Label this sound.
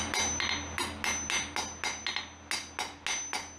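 hammer and anvil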